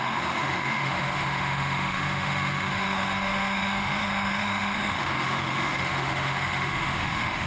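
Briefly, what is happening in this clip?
Stock Car Brasil race car's V8 engine at racing speed, heard from inside the cockpit. The engine note climbs through the gears, breaks at each shift, and falls away under braking, over and over.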